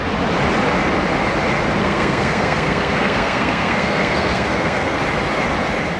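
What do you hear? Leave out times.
A Tokaido Shinkansen high-speed train passing at speed.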